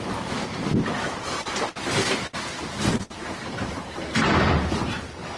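Bumps and rustling of a person scrambling across an air mattress, with a low knock about half a second in and a loud, heavy thump about four seconds in.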